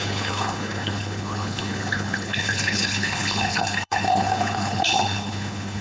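White wine poured from a screw-cap bottle into a wine glass, glugging and gurgling for about three seconds from about two seconds in. A steady low hum runs underneath.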